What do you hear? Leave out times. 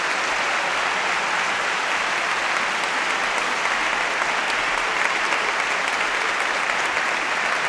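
Concert hall audience and performers applauding: the last band chord's reverberation dies away.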